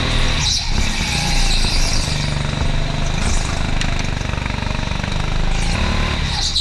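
Go-kart engine running hard, heard from on board the kart, its note rising and falling as the kart speeds through the corners.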